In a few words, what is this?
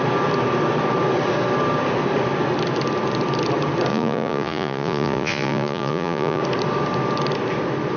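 machinery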